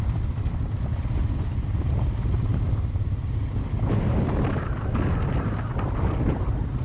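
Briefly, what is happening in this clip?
Motorcycle riding along at a steady pace, its engine drone mixed with wind rushing over the microphone, with a few brief louder gusts of wind or road noise.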